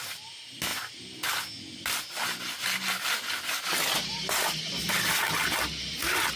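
Repeated scraping and knocking strokes, becoming busier and louder about three and a half seconds in.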